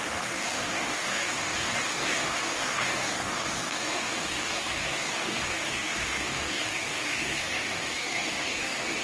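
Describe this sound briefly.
Steady rush of water from a small waterfall and the trickle spilling over a stone weir into a rocky pool.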